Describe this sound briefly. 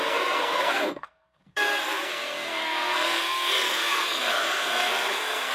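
Cordless circular saw cutting lengthwise through a short piece of 4-inch ABS plastic pipe, its motor whine wavering in pitch with the load.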